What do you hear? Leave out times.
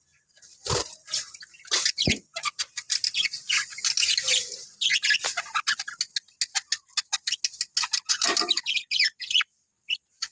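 A flock of budgerigars chirping and chattering in rapid, short, high calls that come in clusters.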